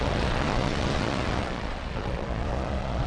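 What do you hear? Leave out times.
Ocean surf washing onto a sandy beach.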